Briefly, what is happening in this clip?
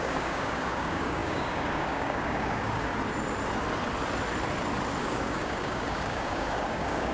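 Road traffic heard from inside a car: a steady low engine hum under road noise.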